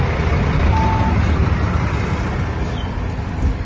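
Outdoor background noise: a steady low rumble with hiss, and one brief beep about a second in.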